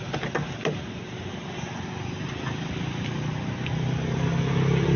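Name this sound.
car door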